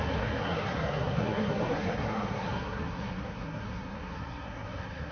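Steady low background rumble with a faint hum, fading slightly toward the end: the ambience under a pause in a film dialogue scene.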